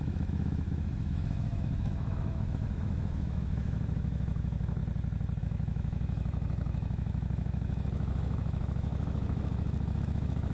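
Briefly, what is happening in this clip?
Yamaha XVS1300CU Stryker's V-twin engine running while the motorcycle rides along.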